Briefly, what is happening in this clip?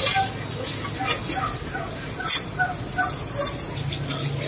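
A small hand trowel digging and scraping in loose garden soil, in irregular short scrapes and knocks, as holes are made and seedlings set in.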